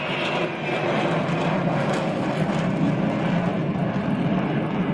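Jets of a refueling tanker and fighter formation flying over: steady, loud jet-engine noise, with its weight low down, growing slightly about a second in.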